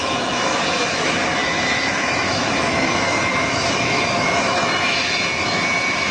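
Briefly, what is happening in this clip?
Antonov An-124-100 Ruslan's Progress D-18T turbofan engines running on the ground after start-up: a steady jet rush with several high whines.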